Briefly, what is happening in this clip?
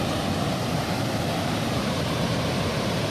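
Steady rush of a small rocky waterfall swollen with flood runoff, pouring into standing floodwater.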